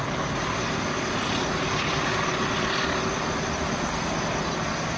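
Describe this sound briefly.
Steady distant rumble of vehicles.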